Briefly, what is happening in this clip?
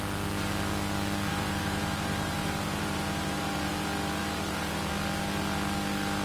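A steady mechanical hum with several fixed tones and a faint flutter, unchanging in level.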